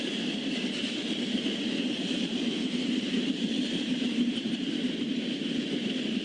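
Double-stack container cars of a CSX intermodal train rolling past on the rails, a steady, even noise of wheels on track as the tail end of the train goes by.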